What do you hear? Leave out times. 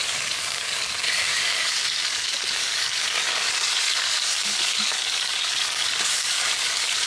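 Tilapia pieces sizzling as they shallow-fry in hot oil in a pan: a steady, loud crackling hiss.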